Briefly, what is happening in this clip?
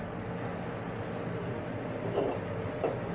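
Steady room noise with a faint high whine, broken by a few short clinks or knocks.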